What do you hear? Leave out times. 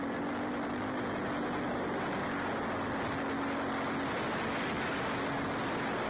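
Wind rushing over an action camera's microphone, making a steady, loud, even roar with no break.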